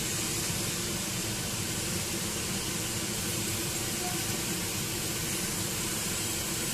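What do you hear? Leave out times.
Water at a rolling boil in a stainless steel pot on a gas burner: steady bubbling over the hiss of the flame.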